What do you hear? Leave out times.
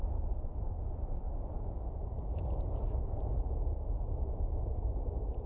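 Four Rolls-Royce RB211-524 turbofans of a Boeing 747-400 freighter at takeoff thrust just after liftoff, a loud, steady, deep rumble.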